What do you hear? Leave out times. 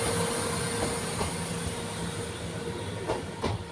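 Northern Class 170 Turbostar diesel multiple unit passing close by and pulling away, running with a steady whine that fades as it recedes.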